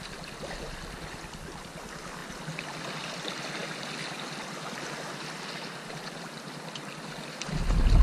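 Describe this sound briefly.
Small sea waves washing against breakwater rocks, a steady rushing wash.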